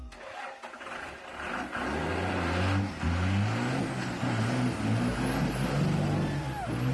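Lifted full-size Ford Bronco's engine revving hard, the revs rising and falling again and again as its mud tires spin in loose dirt and mud; it builds from about half a second in.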